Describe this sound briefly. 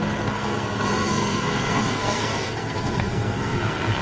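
Small youth dirt bikes running around a dirt flat track, their engines buzzing continuously as they come and go.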